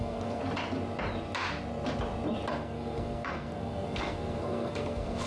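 Stainless steel lid of a Grainfather conical fermenter being seated and secured: a series of irregular sharp metallic clicks and knocks. Under them runs a steady hum from the cooling unit that is still chilling the wort.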